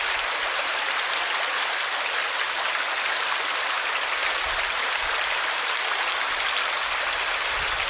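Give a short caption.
A small mountain stream pouring in a little cascade into a pool: a steady rush and splash of running water.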